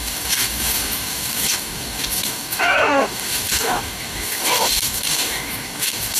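A cat gives a short cry that falls steeply in pitch, about two and a half seconds in, then two fainter short calls follow, while a cat and a rat scuffle in grass with scattered rustles and clicks.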